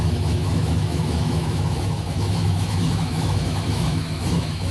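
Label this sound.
car engine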